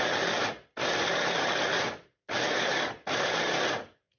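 Electric food chopper running in short pulses of about a second, switched on and off five times, its blades chopping carrots in the bowl.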